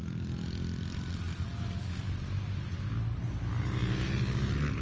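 Underbone motorcycle engines running hard during a dirt flat-track race. The engine noise swells about four seconds in.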